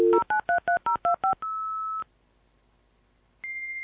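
Dial-up modem connecting: a dial tone, a quick run of about eight touch-tone digits being dialled, a short single beep, a pause, then the far modem's high steady answer tone ticking about every half second.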